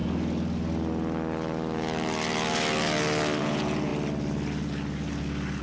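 North American AT-6 Texan's nine-cylinder Pratt & Whitney R-1340 radial engine and propeller running at high power as it passes close by, the pitch dropping about one and a half to three and a half seconds in as it goes past.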